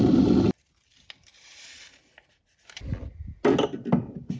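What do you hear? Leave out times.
Making instant coffee with a hotel-room kettle and mug.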